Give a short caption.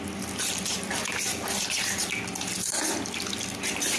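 A steel spoon stirring and scraping thick rava batter in a stainless steel bowl, with repeated clinks of metal on metal.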